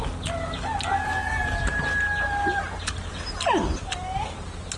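A rooster crowing faintly: one long held call of about two seconds, ending in a falling note. A few small clicks sound now and then.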